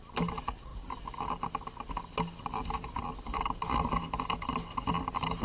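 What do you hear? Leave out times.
Footsteps and gear moving in snow, rough and uneven, with about five sharp knocks.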